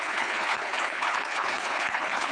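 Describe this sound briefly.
Theatre audience applauding steadily, a dense, unbroken wash of many hands clapping, with some voices mixed in.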